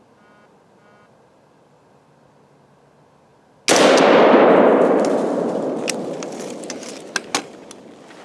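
A single rifle shot about three and a half seconds in, its report echoing and dying away slowly through the woods over several seconds. A few sharp clicks follow near the end.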